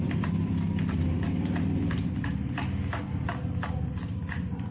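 A steady low drone of an idling engine, with a run of sharp clicks about three or four a second that thin out near the end.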